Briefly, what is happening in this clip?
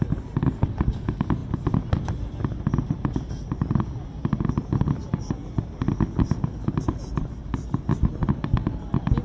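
Aerial fireworks display: a dense, unbroken run of shell bursts and crackling, many sharp bangs packed close together.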